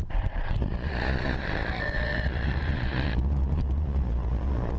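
Wind buffeting the microphone of a camera on a paraglider in flight: a loud, steady low rumble, with a brighter hiss laid over it from just after the start to about halfway through.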